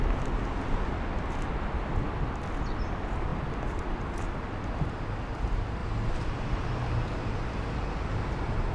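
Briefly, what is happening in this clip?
Open-air ambience on a large cobbled square: a steady low rumble of distant traffic and air, with a few faint bird chirps.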